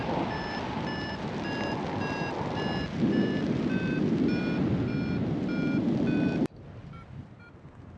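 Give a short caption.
A paragliding variometer beeping its climb tone.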